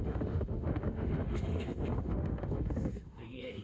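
Wind buffeting the phone's microphone, a loud, low rumble that eases off about three seconds in, when a voice is briefly heard.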